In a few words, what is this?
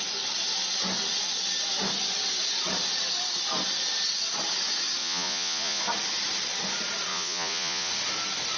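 steam locomotive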